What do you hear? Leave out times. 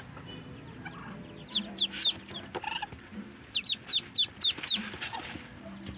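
Ducklings peeping.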